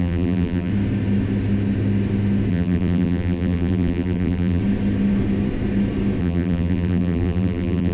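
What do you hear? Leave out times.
Kubota M7172 tractor's four-cylinder turbo-diesel engine running at a steady speed on the road, heard from inside the cab as an even, unbroken drone.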